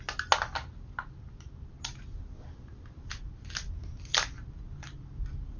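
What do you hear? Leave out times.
Plastic toy food pieces and a plastic toy knife clicking and knocking together as a toddler cuts and handles a toy food set. Scattered, irregular clacks.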